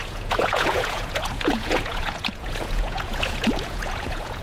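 Hooked trout splashing at the lake surface as it is played in close to the bank, several irregular splashes about a second apart.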